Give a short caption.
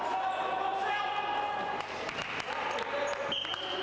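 Sounds of a live basketball game in a sports hall: the ball bouncing, sharp knocks and short high squeaks of players' shoes on the court, with players and spectators shouting over one another, all echoing in the large hall.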